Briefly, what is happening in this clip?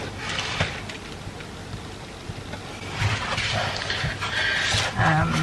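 Handling noise from a foam seat pad being unfolded and fitted onto a cupboard bench: rustling.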